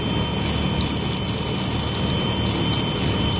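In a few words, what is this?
power drill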